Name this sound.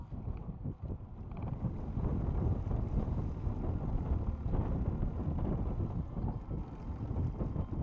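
wind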